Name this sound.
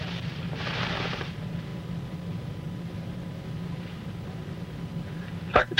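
sneeze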